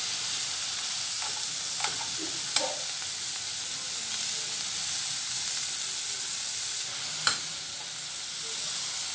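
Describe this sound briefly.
Chili-marinated boneless chicken pieces sizzling steadily as they shallow-fry in oil in a nonstick pan, being turned over with a steel spoon. A few sharp clicks of the spoon on the pan come through the sizzle.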